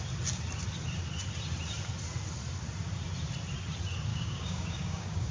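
Outdoor ambience: a steady low rumble with faint, high bird chirps and a few light clicks. A chicken clucks once at the very end.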